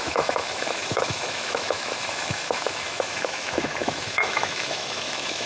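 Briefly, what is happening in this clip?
Oil sizzling steadily in a frying pan, with scattered sharp pops and crackles, from breaded potato-and-chicken kofta frying.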